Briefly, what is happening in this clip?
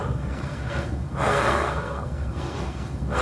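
A woman breathing hard from exertion during a plank with arm raises.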